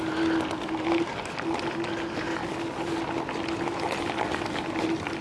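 Electric scooter's motor whining at a steady pitch, cutting out briefly about a second in, while gravel crackles and pops under the tyres.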